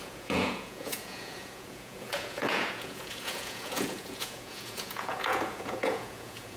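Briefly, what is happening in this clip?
Irregular plastic clicks, taps and rattles as bulb sockets on a wiring harness are twisted and snapped into the back of a headlight assembly, with a few sharper knocks.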